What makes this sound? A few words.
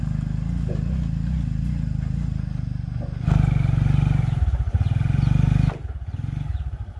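motorbike engine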